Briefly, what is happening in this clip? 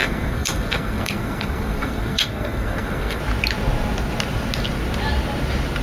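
Chewing a Violet Crumble, a chocolate-coated honeycomb bar: irregular sharp crunches as the brittle honeycomb breaks between the teeth.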